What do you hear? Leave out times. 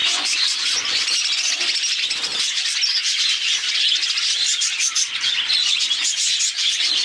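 Many budgerigars chattering and warbling together in a dense, continuous stream of high chirps.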